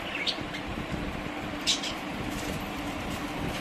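A few short, high bird chirps in an aviary, about half a second in, at two seconds and near the end, over a steady low mechanical hum.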